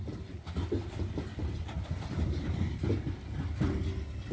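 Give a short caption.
CSX coal train of steel hopper cars rolling past close by.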